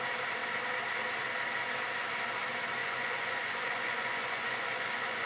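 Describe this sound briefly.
Metal-turning lathe running steadily while its cutting tool turns down a white plastic rod, a constant machine whine with a high steady tone.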